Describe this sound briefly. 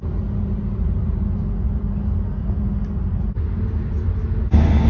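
Train running, heard from inside the carriage: a steady low rumble of wheels on track.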